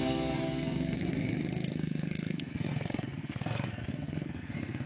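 Small quad bike (ATV) engine running at low speed, its note dropping and wavering about two and a half seconds in as the throttle eases.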